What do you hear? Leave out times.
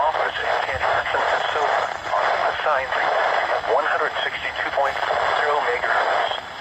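Midland weather radio receiving a weak, distant NOAA Weather Radio broadcast: a faint announcer's voice buried in steady static hiss, thin and tinny through the small speaker.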